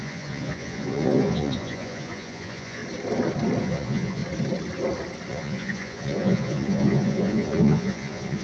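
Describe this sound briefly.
Steady rushing noise like running water.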